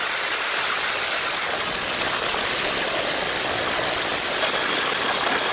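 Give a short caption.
Construction machinery running at a concrete pour, from a trailer concrete pump and a drum mixer working wet concrete.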